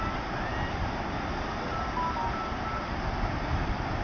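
Steady rushing outdoor noise, heaviest in the low end, with a few faint short high-pitched chirps or beeps about halfway through.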